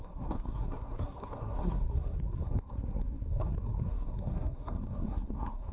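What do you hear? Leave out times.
Mountain bike descending a rocky trail: tyres rumbling and clattering over stones and the bike rattling, with wind buffeting the microphone.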